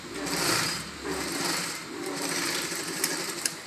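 Mitsubishi industrial sewing machine stitching a seam through two panels of skirt fabric, running in two spurts. There are a few light clicks near the end.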